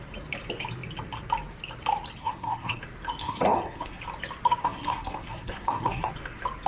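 Silver Swan vinegar pouring from a plastic bottle into a small glass jar, trickling and splashing in small irregular drips, with one louder glug about three and a half seconds in.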